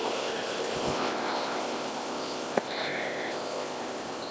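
Steady outdoor rustle of wind moving through tree leaves, with faint high chirps over it and a single small click nearly three seconds in.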